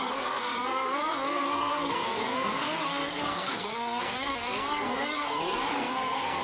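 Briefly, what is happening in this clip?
Several 1:5-scale petrol RC race trucks with small two-stroke engines, revving up and down at once as they race; the overlapping engine notes rise and fall continuously.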